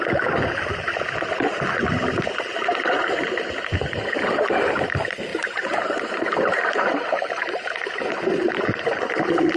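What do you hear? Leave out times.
Water sloshing and gurgling around a snorkeler, in uneven surges.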